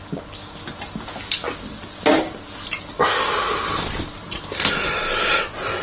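A drink can set down sharply on a hard table about two seconds in, followed by two long breathy exhales.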